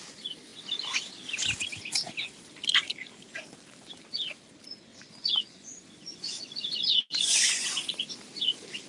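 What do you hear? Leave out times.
Songbirds singing: many short high chirps and rapid trills, several birds calling over one another.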